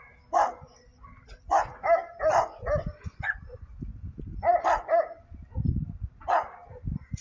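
Dogs barking: short, sharp barks, singly and in quick runs of two or three, with brief pauses between.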